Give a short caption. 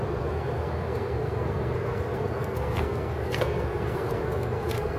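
Steady low hum and rumble of urban background noise, with a few faint clicks scattered through it.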